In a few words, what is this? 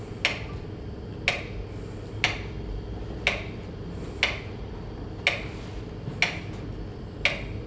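ticking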